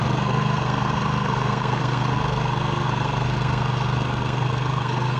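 Walk-behind power weeder (mini power tiller) engine running steadily as the machine tills dry soil.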